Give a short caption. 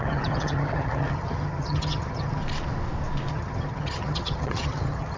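Outdoor ambience: birds chirping in short, scattered calls over a steady low rumble.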